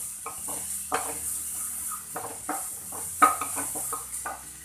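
Wooden spatula stirring and scraping onions and tomatoes in a kadhai, a string of short scrapes and knocks against the pan with one louder knock about three and a half seconds in, over a steady sizzle of the vegetables frying in oil. The strokes stop near the end.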